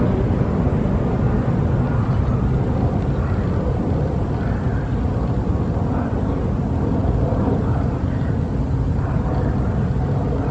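Steady low rumble of distant engines, with a faint hum.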